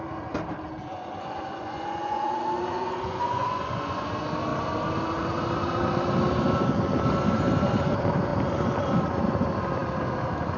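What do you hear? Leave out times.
Sur-Ron X electric dirt bike's motor whining.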